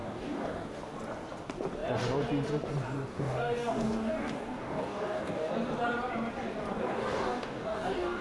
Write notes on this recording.
At the renovated minus one level of the Aarau train station: in this very clean sourrounding several noises are audible.